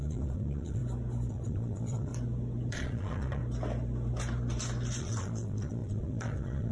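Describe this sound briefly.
Marker scratching on a paper notepad as a name is written.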